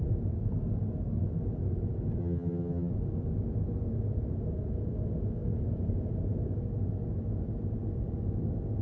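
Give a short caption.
A car driving, heard from inside the cabin: steady low road and engine noise.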